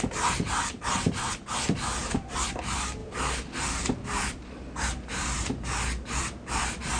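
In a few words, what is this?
paintbrush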